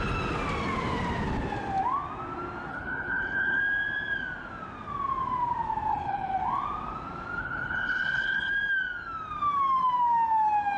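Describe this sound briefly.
Police car siren on its wail.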